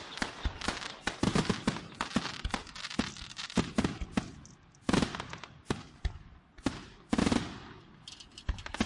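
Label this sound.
fireworks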